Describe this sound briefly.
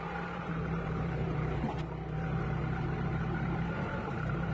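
Lindner Geotrac 60 tractor's diesel engine running steadily under load as it drives through fresh snow, heard from the driver's seat.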